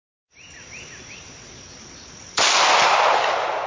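A single shot from a Bersa Thunder 380 Plus pistol firing .380 ACP, about two and a half seconds in, its report trailing off slowly over more than a second; a second shot starts right at the end. Before the first shot there is only a faint outdoor background with a few short chirps.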